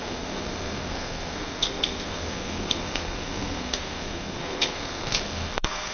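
Light metallic clicks and taps of small machined steel parts being handled and fitted together, a stop body slid onto a threaded rod, a few at a time over a steady hiss. The sound drops out briefly near the end.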